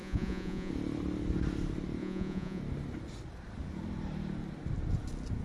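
Strong wind buffeting the microphone as a low, uneven rumble that eases off in the middle and picks up again near the end.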